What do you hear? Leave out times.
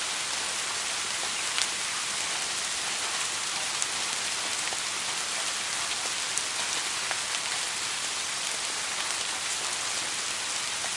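Steady rainfall: an even hiss of rain, with now and then a sharper single drop tick.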